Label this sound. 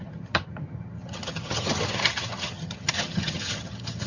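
paper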